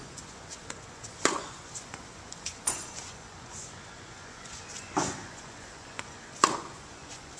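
Tennis balls struck by rackets: four sharp pops in two pairs, each pair about a second and a half apart, with lighter clicks of ball bounces between them.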